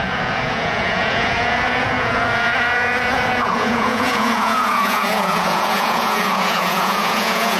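A pack of racing go-karts at speed, many small engines running together at high revs, some rising in pitch around halfway through as they come through the bend and growing a little louder after that.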